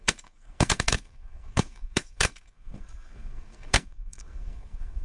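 Volley of shotgun blasts from several hunters firing at snow geese overhead: about ten shots, bunched in the first two and a half seconds with a rapid run of four around a second in, then a single loud shot about four seconds in.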